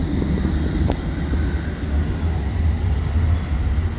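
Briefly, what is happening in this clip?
London Underground S Stock train moving at the platform.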